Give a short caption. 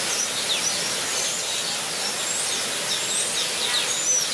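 Small aviary birds chirping: many quick, high chirps, one after another, over a steady rushing hiss.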